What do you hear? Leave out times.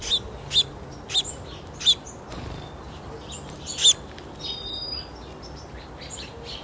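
Small songbirds chirping and calling: many short, sharp high chirps and brief call notes at irregular intervals.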